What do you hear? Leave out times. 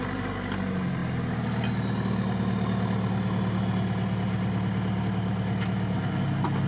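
ZIL-131's V8 petrol engine heard from inside the cab, its revs dropping and rising several times as the truck works in swamp mud where it is stuck.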